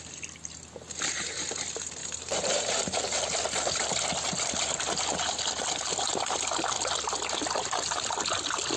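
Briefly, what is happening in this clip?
Water poured from a large plastic jug into a small plastic container.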